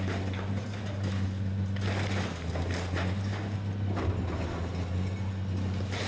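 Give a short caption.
Caterpillar demolition excavator's diesel engine running steadily under load, with concrete and debris crashing and breaking up as the building is torn down, in several long stretches.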